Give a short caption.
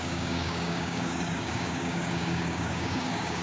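Loud, steady engine drone with a constant low hum.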